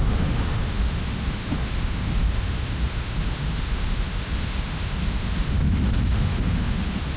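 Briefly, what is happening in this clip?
Steady rain with several rolls of thunder.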